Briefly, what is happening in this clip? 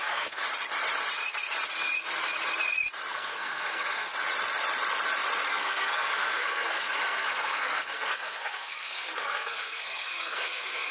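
Wood lathe running while a hand-held turning chisel cuts into a spinning wooden blank, a steady rasping cut with chips flying off.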